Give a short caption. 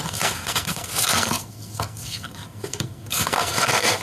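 A cardboard kit box being opened and its plastic cups, bottles and packets handled: several bursts of rustling, scraping and crinkling, with light taps and clicks in the quieter stretches.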